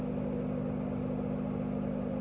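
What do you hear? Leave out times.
Bathroom exhaust fan running: a steady motor hum with a few even low tones that does not change.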